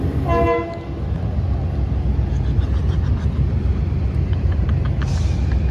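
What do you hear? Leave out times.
Train running through a station with a steady low rumble.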